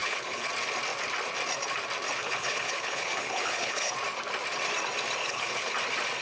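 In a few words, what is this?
lathe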